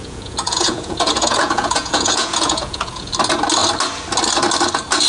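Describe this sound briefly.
Coxreels spring-driven hose reel drum spun backwards by hand, its declutching spring arbor making a rapid clicking rattle as it slips on each turn of the drum. The noise is harmless: the arbor is built to declutch, and nothing is breaking.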